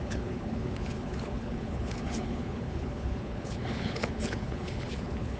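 Paper baseball cards being thumbed and slid against one another in the hands: faint, scattered flicks and rustles, a little busier about three and a half seconds in, over a steady low hum.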